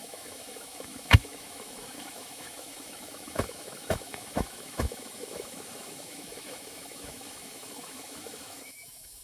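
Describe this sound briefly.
A steady hiss with sharp knocks scattered through it.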